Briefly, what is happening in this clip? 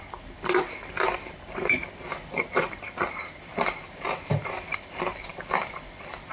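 A mouthful of crunchy oat-cluster granola with milk and a dried banana slice being chewed.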